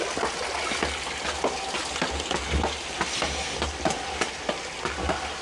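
Footsteps of shoes climbing stone steps: an even tread of scuffs and taps, a little under two steps a second, over a steady hiss.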